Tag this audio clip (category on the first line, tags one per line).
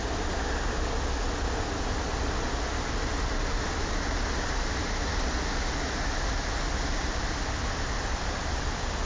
Soundscapes > Nature
field-recording
alice-holt-forest
meadow
soundscape
nature
natural-soundscape
phenological-recording
raspberry-pi